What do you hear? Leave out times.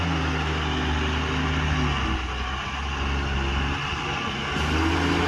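Diesel engine of a loaded Tata tipper truck pulling along under load.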